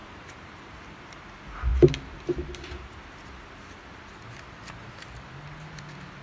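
Hands handling stiff paper on a wooden table, with faint ticks and rustles. About one and a half seconds in there is a sharp knock on the tabletop, followed by a smaller one, which fits a plastic glue bottle being set down.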